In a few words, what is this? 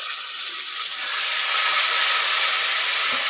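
frying food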